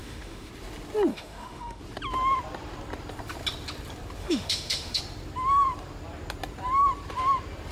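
Baby macaque giving short, rising-and-falling coo calls, about six in all, with two lower downward-sliding calls among them: a lost infant's cry for its mother. A quick run of clicks between the calls, midway through.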